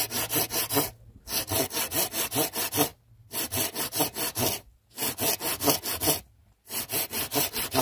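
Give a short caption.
Wood being cut with a hand saw.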